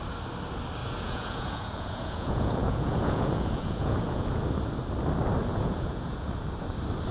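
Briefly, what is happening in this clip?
Street noise of car traffic mixed with wind buffeting the microphone.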